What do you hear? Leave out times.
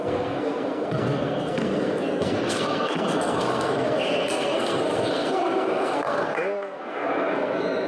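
Plastic table tennis ball clicking off the rackets and the table in quick rallies, echoing in a large hall, over a steady background of voices.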